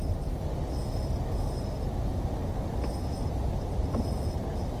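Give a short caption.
Steady low outdoor rumble.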